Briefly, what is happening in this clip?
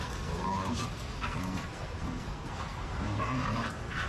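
Shelter dogs play-wrestling, with short, low, wavering vocal sounds and scattered light scuffles and clicks. Faint human voices sit in the background.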